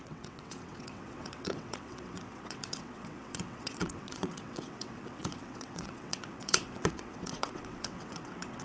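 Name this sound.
dog chewing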